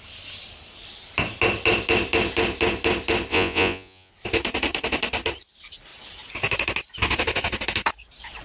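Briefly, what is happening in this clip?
A small hammer tapping rapidly on the pins of a brass-scaled pocket knife resting on a sledgehammer head used as an anvil, peening the pins over.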